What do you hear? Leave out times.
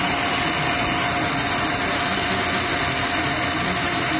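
Milling machine spindle turning a four-insert carbide face mill through a steady cut in 4140 pre-hardened steel, running smoothly without chatter. It makes a continuous whine over an even hiss.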